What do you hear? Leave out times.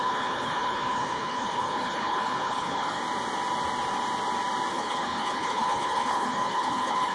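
Handheld hair dryer running steadily on hot air: a steady rush of air with a high motor whine held at one pitch.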